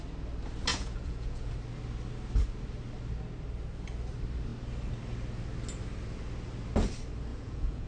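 Hide-a-bed sofa being pulled out and unfolded into a bed: its folding frame gives a few knocks and clunks, the loudest about six and a half seconds in. A steady low hum runs underneath.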